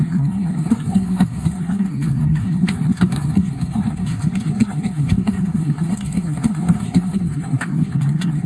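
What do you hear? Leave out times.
Electric dough mixer kneading bread dough in a steel bowl as the dough comes together: a steady motor hum with frequent slaps and clicks of the dough against the bowl.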